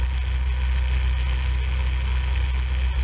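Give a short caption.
Go-kart's small single-cylinder engine running at a steady speed as the kart drives along a snowy road, with little change in pitch.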